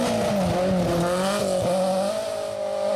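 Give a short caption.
Rally car engine running hard as the car comes through a bend and passes close.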